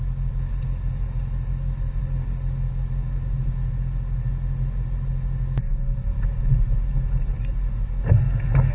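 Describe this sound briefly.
Ram Power Wagon's HEMI V8 idling with a steady low rumble.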